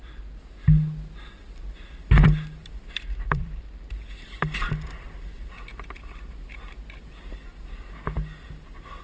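Hollow knocks and clinks of climbing gear, a rack of cams and carabiners, bumping against the camera and rock as the climber moves. There are about six knocks, the loudest about two seconds in, each with a short low ring.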